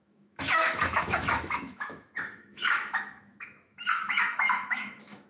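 Hen squawking in alarm in a series of harsh bursts, with a scuffle of wing flapping at the loudest, first burst; it falls quiet about five seconds in.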